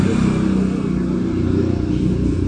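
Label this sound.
motor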